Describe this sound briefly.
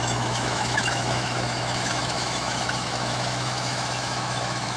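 Mahindra 605 tractor's diesel engine running steadily under load as it pulls a rotary tiller through dry soil.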